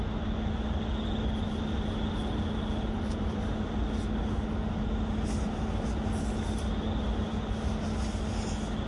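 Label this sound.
engine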